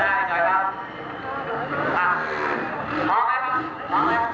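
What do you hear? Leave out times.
Drag-racing pickup trucks, a Toyota Hilux Vigo and an Isuzu D-Max, revving their engines with tyre squeal from wheelspin, mixed with people talking.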